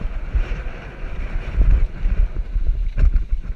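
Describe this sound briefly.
Mountain bike rolling fast downhill on a dirt track: wind buffeting the microphone over the rumble and rattle of tyres and frame on the rough ground.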